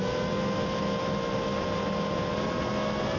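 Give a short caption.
A racing quadcopter's four brushless motors and propellers whining, heard through the onboard camera with wind rush on its microphone; the pitch drifts up and down with throttle.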